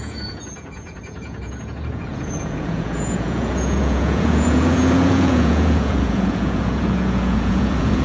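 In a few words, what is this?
garbage truck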